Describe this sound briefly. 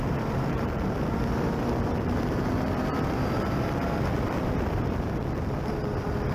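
Thunder Roadster race car's engine at racing speed, under heavy wind and road noise.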